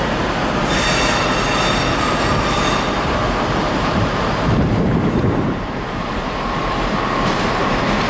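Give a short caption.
A train moving through a station, its wheels squealing on the rails with a high-pitched ringing squeal over the clatter of wheels on rail joints.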